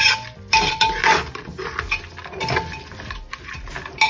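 A metal spoon stirring raw minced beef and soaked chana dal in an aluminium pressure cooker, in a run of short scraping strokes against the pot, with a sharp clink of spoon on metal near the end.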